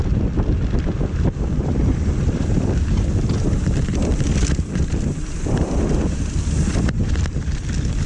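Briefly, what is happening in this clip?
Wind blasting the microphone of a camera on a mountain bike riding fast down a gravel trail, with steady tyre rumble on the dirt. There are a few sharp knocks from the bike rattling over bumps.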